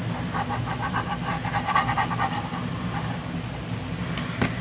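Fine-tip squeeze bottle of liquid craft glue being squeezed onto paper, the nozzle sputtering in a quick, even train of squeaky little pulses for about two seconds. Two light clicks follow near the end.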